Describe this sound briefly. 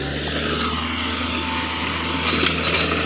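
Heavy diesel engine idling low.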